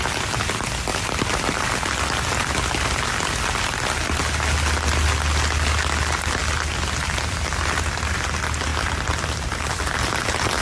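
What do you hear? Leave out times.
Steady rain falling on a wet street: a dense hiss with many close drop ticks.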